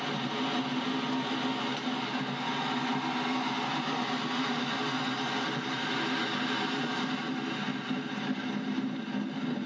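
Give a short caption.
Glider winch launch.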